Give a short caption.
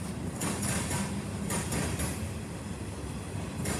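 Freight train of boxcars rolling past.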